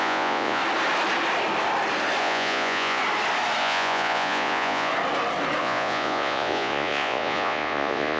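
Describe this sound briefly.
AV-8B Harrier II's Pegasus turbofan at high power for takeoff and climb-out.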